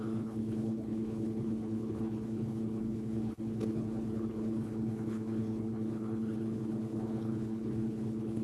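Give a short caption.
Steady electrical hum made of several constant low tones, with a few faint ticks scattered through it.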